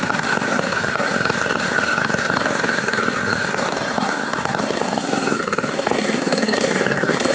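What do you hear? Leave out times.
A Chinese-made STIHL-branded two-stroke chainsaw ripping a log of ulin ironwood lengthwise.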